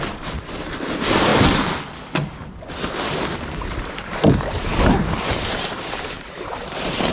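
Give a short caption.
Handling noises from a small boat: scattered knocks and clatter.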